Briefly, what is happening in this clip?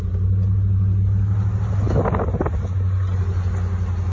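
Steady engine drone and road noise heard from inside a moving vehicle's cab.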